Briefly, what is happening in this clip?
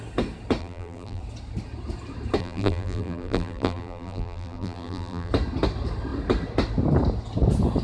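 Passenger coaches rolling past as the train pulls out, their wheels clacking over the rail joints in an uneven string of knocks over a steady low rumble.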